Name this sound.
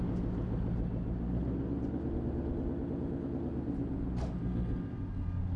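car engine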